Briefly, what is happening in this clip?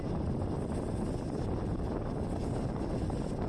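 A non-air-conditioned green passenger coach running at speed, heard through its open window: a loud, steady rush of wind and wheel-on-rail noise.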